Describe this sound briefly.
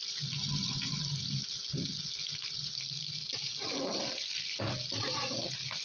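Sliced onions frying in ghee in a kadhai, a steady high sizzle; they are still pale, early in frying toward golden.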